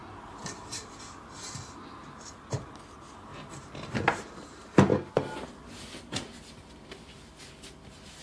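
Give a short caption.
Hands kneading soft dough on a floured countertop: rubbing and pressing.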